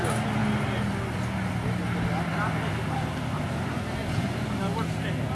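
Nissan 300ZX (Z31) drift car's engine running at a steady, fairly constant pitch as the car slides around the track, with indistinct voices over it.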